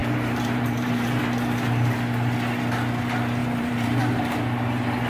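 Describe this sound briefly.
Electric garage door opener running as a sectional garage door rolls up.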